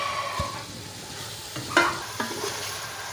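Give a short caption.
Chicken pieces frying in oil and onion-tomato masala in a metal cooking pot: a steady sizzle, with a steel ladle stirring and scraping against the pot.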